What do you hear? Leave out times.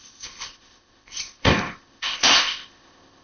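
Kinetic sand being packed into a plastic ice-cream-cone mould and scraped level with a tool: a few short scraping, crunching strokes.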